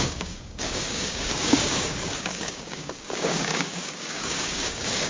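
Black plastic rubbish bags rustling and crinkling as gloved hands grab, pull and rummage through them in a plastic wheelie bin, in several bouts with brief pauses.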